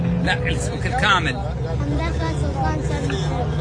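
Close voices of a man and a boy talking over a steady low background rumble.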